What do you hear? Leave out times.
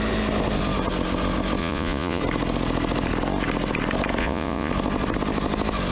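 Off-road trail motorcycle engine running as the bike is ridden over a rough, rocky dirt track. The revs rise and fall again and again with the throttle.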